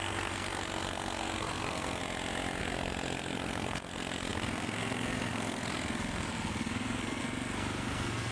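ATV engine running steadily, its pitch rising a little and growing louder about halfway through.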